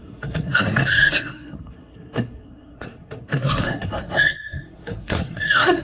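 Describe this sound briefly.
Burned-out recessed ceiling light bulb being twisted out of its socket by a strip of tape stuck to its face: about five short bursts of scraping and squeaking as it turns.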